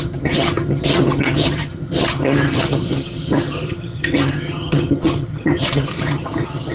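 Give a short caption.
Kitchen knife dicing zucchini sticks: faint, irregular chopping taps.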